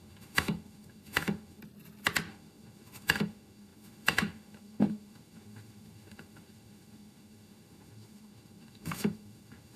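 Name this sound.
knife chopping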